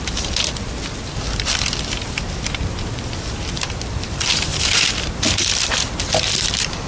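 Hands tearing apart a crisp-crusted mess-tin loaf and shifting it on baking paper: several short bursts of crackling and rustling, the loudest between about four and a half and six and a half seconds in.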